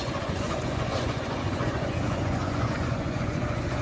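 A truck engine idles steadily with a low rumble.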